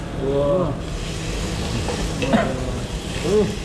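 Raw meat sizzling on a hot dome grill pan as slices are laid on with tongs; the hiss grows stronger about a second in.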